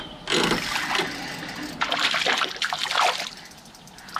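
Water splashing and sloshing in two short bouts, the first about half a second in and the second about two seconds in.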